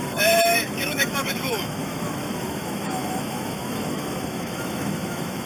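Loud, steady road and engine noise inside a police patrol car driving at high speed, with a siren wailing faintly underneath.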